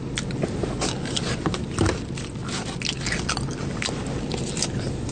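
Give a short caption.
A person chewing egg salad with crisp lettuce close to the microphone: wet crunching and biting.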